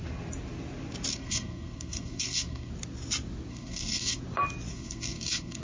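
Carrot being shaved into ribbons over a ceramic bowl: a series of short, high scraping strokes, with one sharp ringing clink against the bowl a little past the middle.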